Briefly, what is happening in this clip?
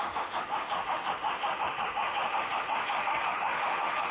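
H0-scale model freight train, headed by a steam locomotive model, running along the track.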